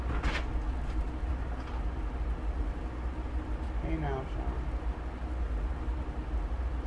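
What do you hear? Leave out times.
A steady low rumble and hiss.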